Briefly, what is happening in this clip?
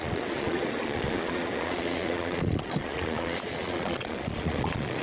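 Steady rushing of a shallow river riffle flowing over rocks, mixed with wind buffeting the microphone, and a few soft knocks scattered through.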